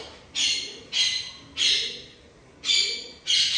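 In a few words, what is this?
barbet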